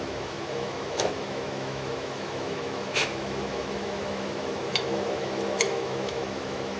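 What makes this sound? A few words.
lathe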